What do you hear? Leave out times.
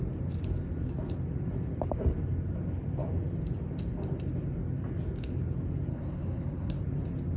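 Small scattered clicks and ticks of small metal parts and screws being handled on a paintball marker's trigger frame during disassembly.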